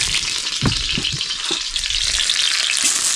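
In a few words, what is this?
frying food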